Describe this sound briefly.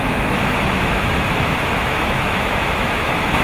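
Steady rush of heavy rain and floodwater churned by motorbikes wading through a flooded street.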